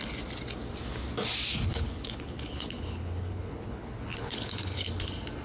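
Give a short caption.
Packaging and paper items being handled and opened: irregular rustles, scrapes and small clicks.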